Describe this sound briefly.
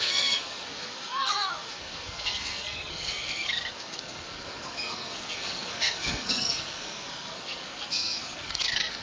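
A flock of gulls calling as they are fed: many short, overlapping squawks and cries, one after another throughout.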